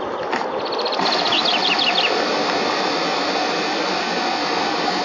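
Lesser spotted woodpecker giving a quick run of about eight short, high call notes about one and a half seconds in, over a steady rushing background.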